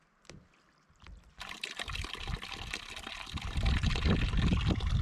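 Water pouring from a spigot into a plastic bucket, splashing in about one and a half seconds in and getting louder as it runs. It is the first flow through the newly plumbed PVC line from the tank, at reduced pressure while sediment and rock are still being flushed out.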